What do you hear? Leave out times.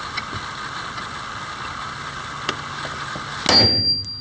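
Hammer striking a steel center punch on a galvanized steel pipe strap to mark bolt-hole positions.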